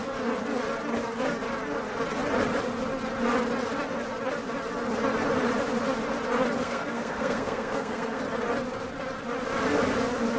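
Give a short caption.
Buzzing of many flying insects close around the microphone: a continuous drone that swells and eases slightly without a break.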